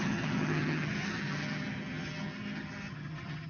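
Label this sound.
motorcycle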